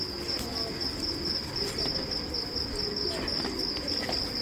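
Crickets chirping steadily: a faint, pulsing high trill, with a few soft clicks now and then.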